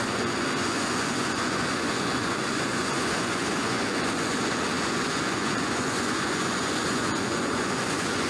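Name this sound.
jet engine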